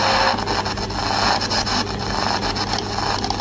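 Shortwave static from an SI4732 all-band receiver's speaker in AM mode as its tuning knob is turned step by step, with no station coming through. The hiss swells and dips, broken by irregular clicks and chuffing as the frequency changes, a noise when turning the VFO that this receiver is criticised for.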